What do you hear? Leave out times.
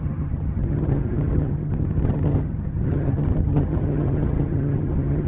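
Steady low rumble of a jet airliner's engines, with wind buffeting the microphone.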